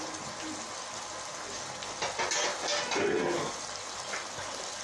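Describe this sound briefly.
Onion-and-spice masala frying in oil and ghee in a pot, a steady sizzle.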